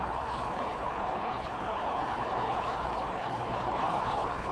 Goss - Grove, Boulder, CO, USA - Roadside Balcony
5 February 2013, 18:00